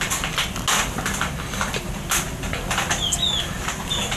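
A cat crunching dry kibble from a steel bowl: a run of small irregular clicks and crunches, with two louder crunches about a second in and just past two seconds. Faint high bird chirps come in near the end.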